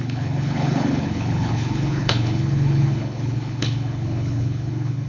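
Plastic screw caps being twisted onto honey-filled plastic bottles, giving a few sharp clicks over a steady low hum.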